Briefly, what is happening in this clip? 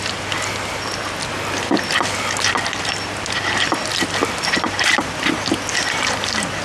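Food-prep handling noise: scattered clicks and knocks of a raw chicken leg and a metal spoon being moved about on a wooden cutting board beside a stone mortar.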